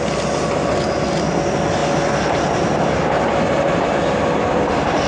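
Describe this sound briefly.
Passenger train passing on the line off the steel viaduct, a steady rumble that grows louder as it approaches.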